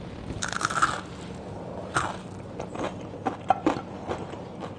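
Crunching and chewing of a sauce-coated Korean fried chicken wing: a burst of crackly crunches about half a second in, then scattered single crunches.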